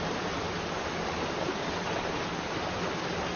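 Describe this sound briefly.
Waterfall: water pouring and rushing, a steady even roar of falling water with no breaks.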